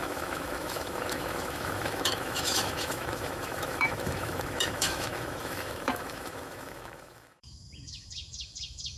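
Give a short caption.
Fish braising with sugarcane in an aluminium pot: a steady sizzle and bubbling, with a metal ladle stirring and clinking sharply against the pot.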